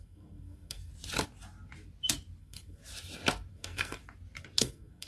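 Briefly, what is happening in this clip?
Tarot cards being shuffled in the hand and laid down on a wooden table.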